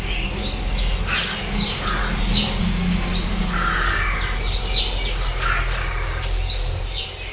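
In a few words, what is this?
crow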